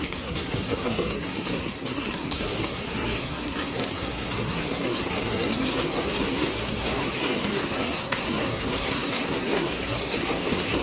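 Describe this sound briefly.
A hail squall: hailstones and rain pelting the patio, deck and window in a dense, steady crackling patter.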